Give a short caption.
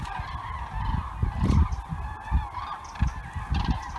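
A flock of common cranes calling overhead: a continuous chorus of many overlapping trumpeting calls.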